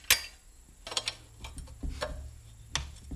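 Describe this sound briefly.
Hand tools and a steel exhaust pipe clanking and clicking against a small engine's exhaust port as the pipe is fitted and its flange nuts are worked with locking pliers and a wrench.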